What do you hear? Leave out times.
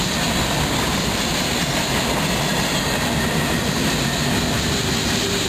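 Freight cars of a mixed freight train rolling past close by: a steady rumble and rattle of steel wheels on rail, with faint thin wheel squeal and a few sharper knocks.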